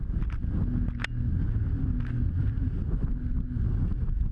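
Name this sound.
jet ski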